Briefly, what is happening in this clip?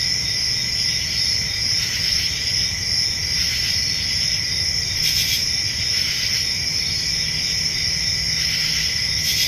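A chorus of crickets trilling steadily in two high, unbroken tones.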